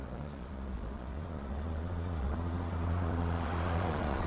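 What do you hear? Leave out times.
A car passing by on the road.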